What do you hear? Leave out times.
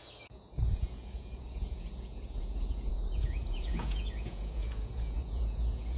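Birds chirping in short calls over outdoor ambience with insects.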